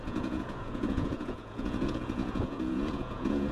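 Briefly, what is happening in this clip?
2021 Husqvarna TE250i's 250 cc single-cylinder two-stroke engine under way on a dirt bike, revving up and falling back again and again as the throttle is worked.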